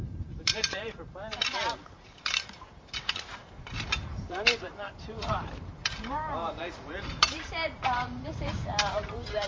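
Metal shovel blades scraping and digging into loose soil, a string of sharp scrapes and knocks about one or two a second.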